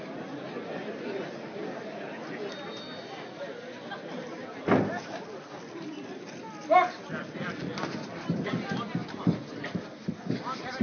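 Indistinct crowd chatter and voices around a boxing ring during the break between rounds, with a single thump about four and a half seconds in and a short call about six and a half seconds in.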